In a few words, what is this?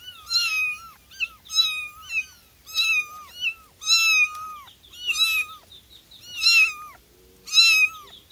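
kitten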